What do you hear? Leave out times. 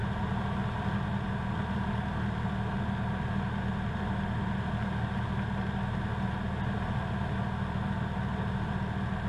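Engine and propeller of a Comco Ikarus C42B ultralight running steadily in flight, heard inside the open-framed cabin.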